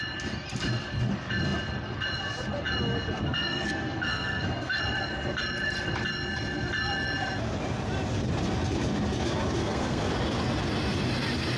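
A Pakistan Railways diesel locomotive pulls slowly into the station, with a high squeal repeating about twice a second for the first seven seconds or so. After that the rumble and clatter of the coaches rolling past grows louder and steadier.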